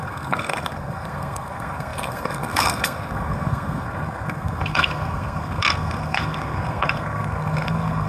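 Roller skate wheels rolling on rough asphalt, with about seven sharp clacks of a hockey stick striking the ball and the pavement as the boy stickhandles.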